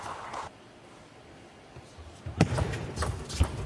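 Table tennis ball in play: after a quiet moment, a quick run of sharp clicks of the celluloid-type ball on the bats and table begins about two and a half seconds in, over arena murmur.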